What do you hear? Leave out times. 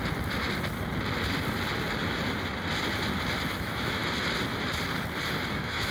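BEM gold rain fountain firework burning, its spark jet giving a steady rushing hiss.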